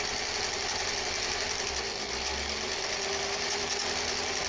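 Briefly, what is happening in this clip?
Domestic sewing machine running steadily, the needle stitching at a rapid, even rate while top-stitching cotton fabric.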